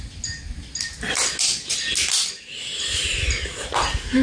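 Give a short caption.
Kitchen scissors snipping and crunching through a boiled blue crab's shell.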